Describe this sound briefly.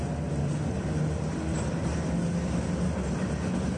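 Inside a moving KTM-19 (71-619KT) tram: steady running noise of wheels on rails.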